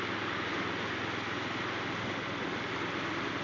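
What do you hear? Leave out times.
Honda Super Cub C125's single-cylinder engine and exhaust running steadily under way, heard from the bike itself. The engine note shifts in pitch a few times as the speed changes.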